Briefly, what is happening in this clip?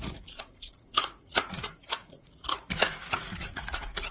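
Close-up crunching and chewing of crisp snacks, thin potato chips and fried sweet potato sticks, eaten bite after bite: a fast, irregular run of sharp crunches with softer chewing in between.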